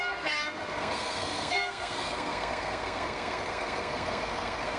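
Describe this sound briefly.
CFR LDE2100 (060-DA) diesel-electric locomotive's Sulzer diesel engine running steadily as the locomotive moves slowly while shunting.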